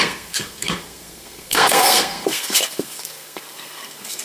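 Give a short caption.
Pneumatic stapler firing staples into the mitered pine joints of a wooden frame.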